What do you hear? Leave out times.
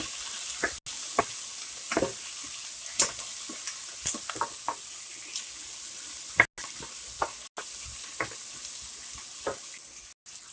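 Prawn cuttlefish balls sizzling in oil in a stainless steel pan with chopped ginger, garlic and onion, with scattered clicks and scrapes of a spatula stirring them.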